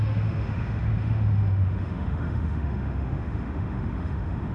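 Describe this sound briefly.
A truck engine idling with a steady low hum.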